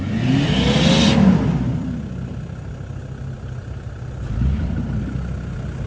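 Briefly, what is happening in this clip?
Jeep Grand Cherokee's 4.0-litre straight-six revved hard in about five bursts as it strains to climb a muddy, snowy bank. Each rev rises and falls in pitch.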